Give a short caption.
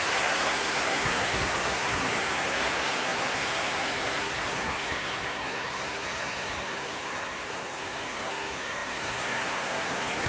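Heavy rain with floodwater rushing down a cobbled street, a steady loud rushing of water.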